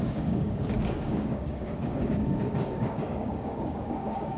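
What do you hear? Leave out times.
Kawasaki C151 MRT train heard from inside the car while running on an elevated track: steady wheel-and-rail rumble and clatter with the traction motors' whine.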